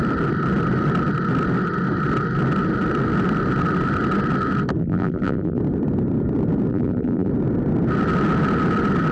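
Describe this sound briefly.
Bicycle disc brake squealing under partial braking.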